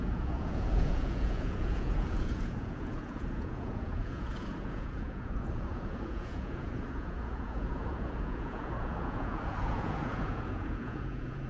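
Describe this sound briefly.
Steady road traffic on a wide city street: cars driving past.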